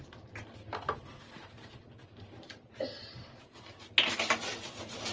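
Handling noise: light knocks and rustling, with a louder rub or scrape lasting about a second, about four seconds in.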